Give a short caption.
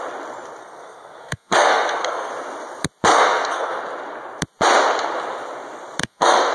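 Glock 41 Gen4 .45 ACP pistol, loaded with Winchester 230-grain full metal jacket rounds, firing single shots at a slow, steady pace.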